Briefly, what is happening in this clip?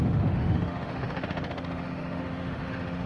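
Robinson R44 helicopter flying low crop-spraying passes: the steady beat of its rotor and the drone of its six-cylinder Lycoming piston engine, the pitch gliding up and down as it sweeps past.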